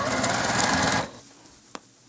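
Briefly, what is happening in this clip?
Juki TL2000Qi sewing machine stitching a quarter-inch seam in five runs with short stops between them.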